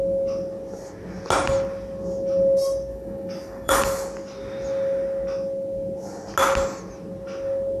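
A 512 Hz tuning fork struck three times with a rubber-headed hammer. Each tap is a sharp knock followed by a steady, pure ringing tone that slowly fades. It is held over the open end of a resonance-column tube with a 45 cm air column, while the second resonating length is being sought.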